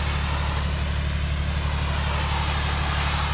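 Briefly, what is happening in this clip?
Pressure washer engine running steadily.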